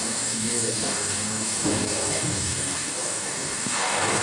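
Steady hiss of background noise picked up by a phone's microphone, with faint indistinct low sounds under it; the noise grows brighter about four seconds in.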